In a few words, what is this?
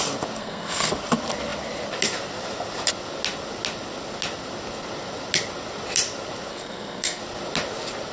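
plastic model parts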